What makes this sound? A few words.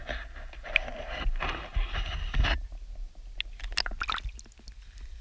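water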